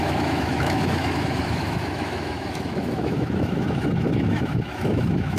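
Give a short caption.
Al-Ghazi Fiat 480 tractor's diesel engine running steadily.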